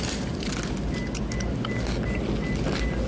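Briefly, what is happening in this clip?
Light clicks and crackles of a plastic fork stirring a salad in a clear plastic bowl, over a steady low background hum.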